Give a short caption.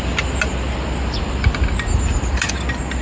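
Small hard objects clinking and clicking as gear is handled, with scattered sharp knocks.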